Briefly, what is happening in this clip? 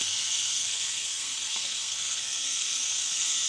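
Washed raw chicken pieces sizzling and hissing steadily as they land in hot onion-tomato masala in a kadai, the water on the meat spitting in the oil.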